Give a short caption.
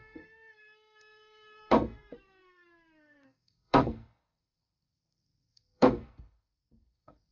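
A heavy wooden mallet pounding a timber beam into a joint of a wooden house frame.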